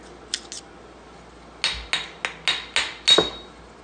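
Six sharp metallic taps, about three a second, from a screwdriver working against a transaxle shifter fork to get the broken detent spring out of its bore. The last tap rings briefly. A few faint clicks come before them.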